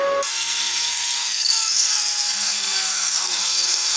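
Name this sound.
metalworking tools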